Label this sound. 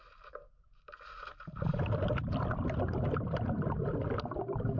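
diver breathing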